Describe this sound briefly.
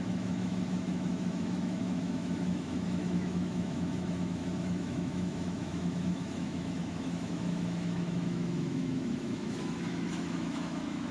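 A stainless-steel continuous fryer running on a test, its electric conveyor motors and worm gearboxes giving a steady machine hum with a few faint clicks.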